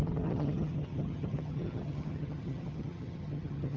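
Strong wind buffeting the microphone in gusts, over rough sea churning against the hull.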